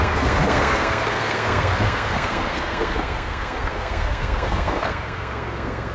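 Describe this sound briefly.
Waves washing on a beach, with wind on the microphone.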